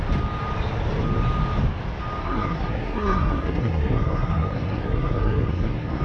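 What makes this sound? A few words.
reversing alarm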